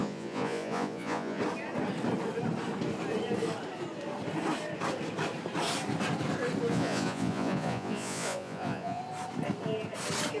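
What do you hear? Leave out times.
A pug nosing and digging into pillows and bedding: rustling fabric mixed with the dog's sniffing and snuffling breaths.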